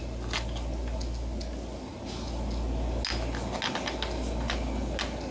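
Scattered small clicks and taps of a flashlight's tip knocking and sliding against a rough hand-held stone, with one sharper tap a little under three seconds in. A faint low hum runs underneath.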